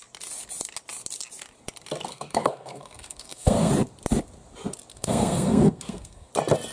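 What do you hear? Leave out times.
Aerosol spray paint cans hissing in short, irregular bursts as paint is sprayed, with clinks and clicks from the cans being shaken and handled between bursts.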